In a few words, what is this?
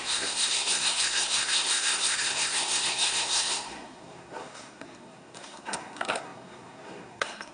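wire brush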